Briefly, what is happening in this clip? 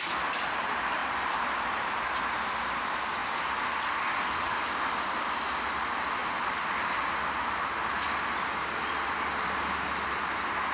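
Small industrial saddle-tank steam locomotive hissing steadily as it lets off steam, with a few louder surges of hiss.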